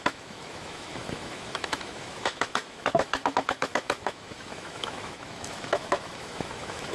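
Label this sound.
knocking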